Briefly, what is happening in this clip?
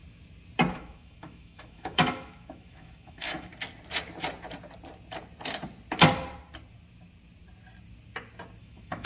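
Ratchet wrench clicking in bursts with small metal knocks as the power steering reservoir bracket bolts are tightened.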